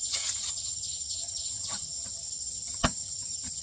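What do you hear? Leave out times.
Insects chirring in a steady, high-pitched chorus in the forest.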